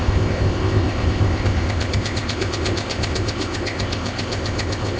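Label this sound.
washing machine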